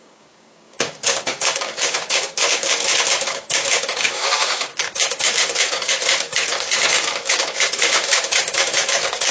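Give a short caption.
1958 Smith-Corona Sterling manual portable typewriter being typed on at a brisk pace, its keys and typebars clacking rapidly.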